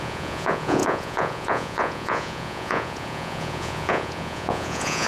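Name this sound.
water tap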